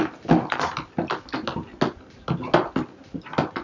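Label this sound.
spoon stirring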